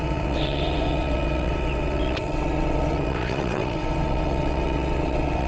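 Steady hum with several fixed tones from a powered-on CNC press brake standing idle, with one sharp click about two and a half seconds in and a brief rustle about a second later.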